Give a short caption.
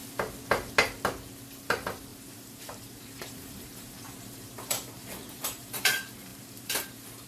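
Fried rice stir-frying in a nonstick pan: a steady low sizzle.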